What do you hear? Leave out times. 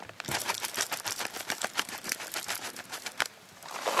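Crinkling and rustling of material being handled.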